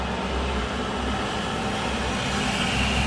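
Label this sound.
traffic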